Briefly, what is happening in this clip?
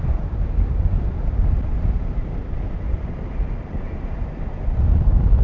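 Motorcycle riding at speed.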